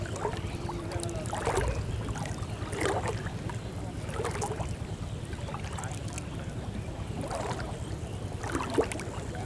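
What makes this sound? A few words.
wading water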